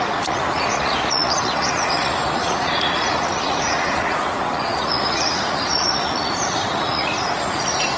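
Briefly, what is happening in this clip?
Outdoor street ambience: a steady rushing background noise with many small birds chirping high and quick.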